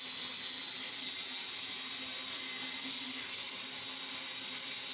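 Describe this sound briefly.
Band saw running steadily, its blade cutting lengthwise through a log with a high, even hiss.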